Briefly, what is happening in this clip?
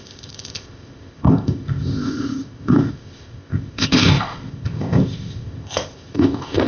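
Kitchen knife cutting raw carrots on a wooden cutting board: scattered knocks of the blade on the board and rough scraping cuts through the carrot.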